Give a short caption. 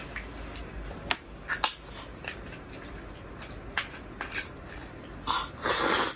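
Close-up eating of crab: scattered small clicks and cracks of the shell being bitten and pulled apart.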